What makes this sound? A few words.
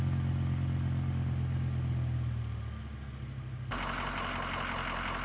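engine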